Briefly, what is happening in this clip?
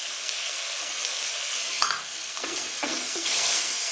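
Tomato-onion masala with fresh mint and coriander leaves sizzling in an aluminium pressure cooker, with a spatula stirring it, scraping and knocking against the pan.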